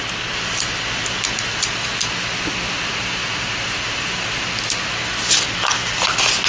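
Paper handled by hand: scattered soft ticks and rustles from journal pages and a sticker sheet, busier about five and a half seconds in, over a faint steady hum.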